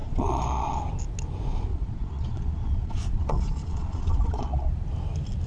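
Water splashing and a few sharp clicks and knocks as a hooked turtle is worked free at the boat's side with a long hook-removing tool. The loudest click comes near the end, over a steady low rumble.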